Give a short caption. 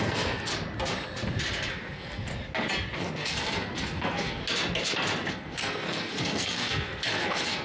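Irregular clanks, rattles and knocks as a bicycle and scrap metal are handled against a steel-mesh cage trailer.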